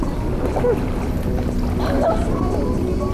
Bosco, Perugia, Italien - relais s. clemente
relais s. clemente
Perugia PG, Italy, 15 July 2015